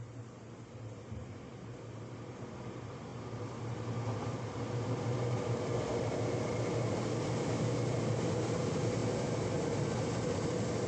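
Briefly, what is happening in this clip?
A vehicle passing by.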